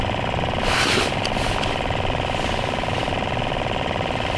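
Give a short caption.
A steady, rapidly pulsing buzz of an engine running, over a low, uneven rumble.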